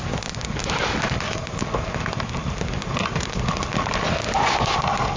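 Campfire of dry spruce branches burning and crackling, with many irregular sharp pops and snaps.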